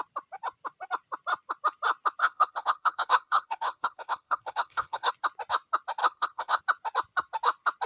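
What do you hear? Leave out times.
Female chukar partridge calling.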